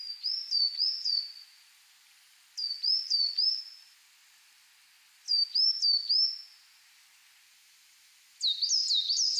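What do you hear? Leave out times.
Coal tit singing.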